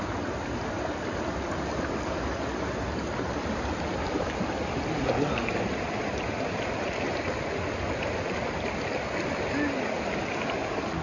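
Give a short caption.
Fast-flowing river rushing over rocks: a steady, unbroken sound of running water.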